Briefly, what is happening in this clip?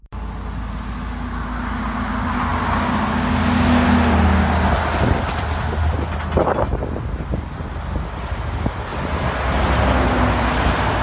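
Road traffic on a highway: vehicles passing one after another, each swelling and fading.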